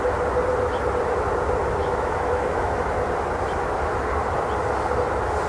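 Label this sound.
ambient rumble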